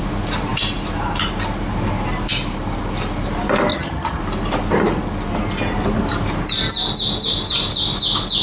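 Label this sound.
bird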